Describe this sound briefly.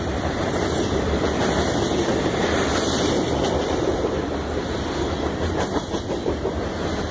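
Freight train cars rolling past close by, their steel wheels making a steady loud rumble on the rails with repeated clacks as the wheels pass over the rail joints.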